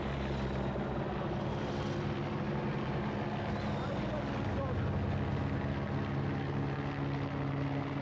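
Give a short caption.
Helicopter rotor and engine drone overhead, blending into the engines of race-convoy cars and motorcycles passing on the road.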